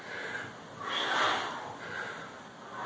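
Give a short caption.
A man breathing hard from exertion.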